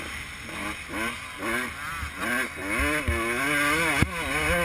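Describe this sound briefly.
Dirt bike engine, heard from on board, revving up and falling back again and again as the rider throttles on and off around the motocross track. Occasional sharp knocks come through as the bike crosses bumps.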